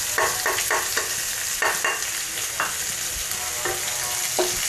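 Chopped onions and cumin frying in hot mustard oil in a non-stick wok, a steady sizzle. A wooden spatula stirring them knocks sharply against the pan about six times in the first three seconds.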